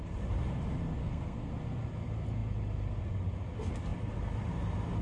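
Semi-truck's diesel engine running steadily under way, with tyre and road noise, heard from inside the cab.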